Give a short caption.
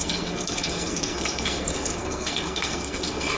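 Desi ghee going into a hot, just-dried cooking pot: a faint, even sizzle with a few scattered sharp crackles.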